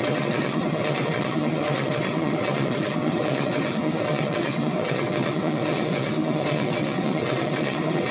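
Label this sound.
passenger train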